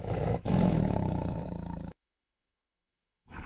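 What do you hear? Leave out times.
A big cat roaring.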